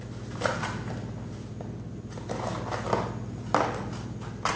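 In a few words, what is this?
cardboard tube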